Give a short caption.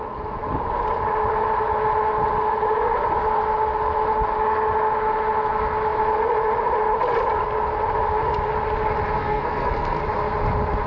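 RadRover electric fat-tire bike cruising at a steady speed: a steady whine from the bike with wind rumbling on the action camera.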